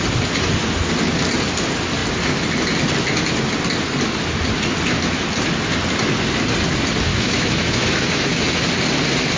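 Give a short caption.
Heavy thunderstorm downpour.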